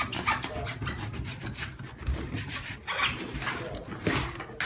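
Knife sawing through packing tape and cardboard on a shipping box: a run of irregular scraping strokes.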